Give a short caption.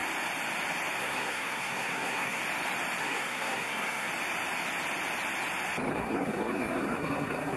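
Water pouring over a low stream weir, a steady rushing noise.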